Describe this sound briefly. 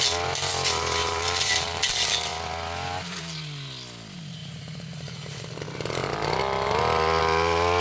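Backpack brush cutter engine running at high revs, its speed wavering under load as the blade cuts through dense brush and woody saplings, with frequent sharp hits from stems striking the blade.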